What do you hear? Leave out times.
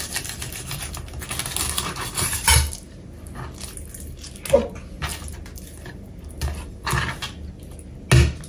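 Kitchen knife slicing a mackerel fillet off the backbone on a plastic cutting board: soft scraping and light taps of the blade and fish on the board.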